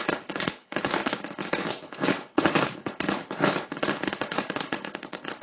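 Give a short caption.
Volcano ground-fountain firework spraying sparks with a dense, rapid crackle of many tiny pops. The crackle drops out for a moment a few times.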